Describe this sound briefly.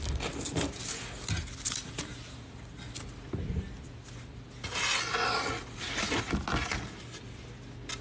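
Handling noise close to the microphone.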